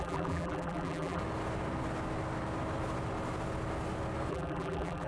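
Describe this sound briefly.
Steady cabin noise of a 2008 New Flyer D40LFR diesel transit bus under way, heard from the passenger seats: engine drone and road rumble with a constant hum.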